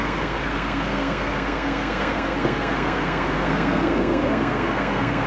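Electric locomotive hauling passenger coaches slowly past, a steady rumble of wheels on the rails with a faint continuous hum.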